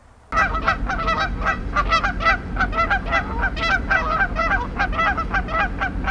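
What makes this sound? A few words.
goose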